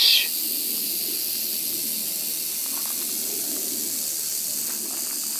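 Western diamondback rattlesnake rattling its tail in a steady, unbroken high buzz, the defensive warning of a coiled snake. A brief, louder higher sound breaks in just after the start.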